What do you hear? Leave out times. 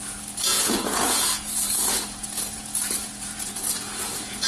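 Bare hands kneading and squeezing moist bulgur paste for çiğ köfte against a dimpled stainless-steel tray: faint, irregular squishing and scraping.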